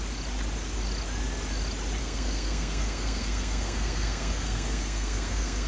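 Outdoor ambience: a steady low rumble, with a short, high-pitched chirp repeating about once every three-quarters of a second, like a calling insect.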